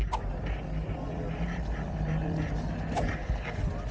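Wind buffeting the action camera's built-in microphone as the rider moves slowly among parked electric motorbikes, a steady low rumble with a faint hum over it. Two short, sharp clicks come about a third of a second in and again about three seconds in.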